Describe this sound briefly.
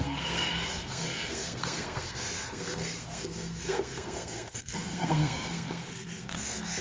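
Rubbing and scratching noises, with scattered small clicks, over a low steady hum.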